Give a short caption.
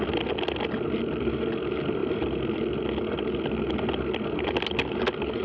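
Steady rumble of mountain bike tyres rolling over a dirt and gravel track.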